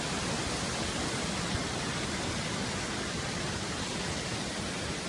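Floodwater rushing in a steady, unbroken flow as a muddy flash flood pours over walls and through yards.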